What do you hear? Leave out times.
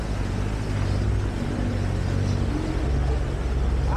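A four-wheel-drive vehicle's engine running steadily as it drives slowly along a rough dirt track.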